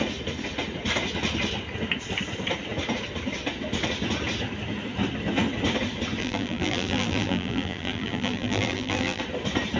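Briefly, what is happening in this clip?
Indian Railways passenger coaches running past, wheels clattering steadily over the rail joints with a continuous rushing rumble.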